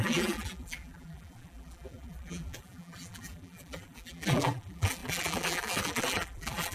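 Foam takeout box and a plastic bag being handled close by, making scraping and crinkling noises. There is a burst at the start, a quiet stretch, then a run of crinkles and scrapes from about halfway through.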